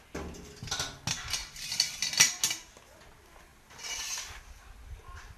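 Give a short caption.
Metal clinking and clattering as a homemade slingshot and its gear are handled.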